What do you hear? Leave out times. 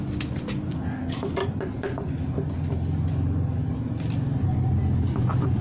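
Light clicks and knocks of handling.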